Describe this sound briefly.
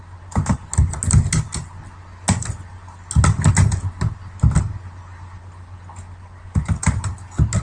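Computer keyboard typing in quick bursts of keystrokes with short pauses between them, as commands are entered at a terminal.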